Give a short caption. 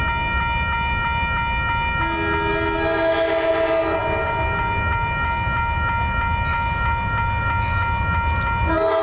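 EMD DE30AC diesel locomotive sounding its multi-note air horn as it approaches a grade crossing: several long blasts and one short one.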